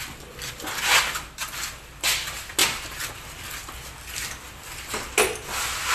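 Scattered light knocks, clatter and rustling from parts and tools being handled, a handful of brief irregular sounds with quiet between them.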